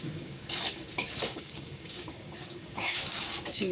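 A metal spatula scraping and stirring a thick banana-flower and prawn mixture around a metal kadai, in irregular strokes. There is a longer run of scrapes near the end.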